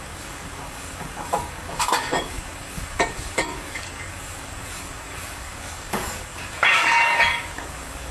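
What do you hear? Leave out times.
Metal clinks and knocks as a Toyota Land Cruiser's front brake rotor disc is worked off the wheel hub.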